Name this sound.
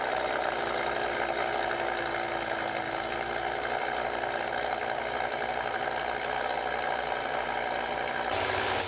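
car engine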